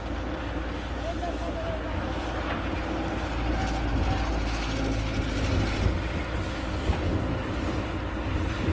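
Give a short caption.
A heavy diesel truck engine running steadily on a construction site, a low continuous rumble, with indistinct voices in the background.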